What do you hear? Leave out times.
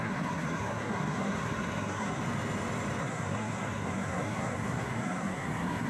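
Freightliner Columbia semi tractor's diesel engine running as the bobtail truck drives slowly on gravel.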